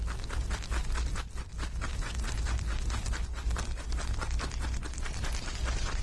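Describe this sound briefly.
Domestic rabbits chewing fresh grass blades close up: a rapid, continuous run of crisp crunching clicks, over a steady low rumble.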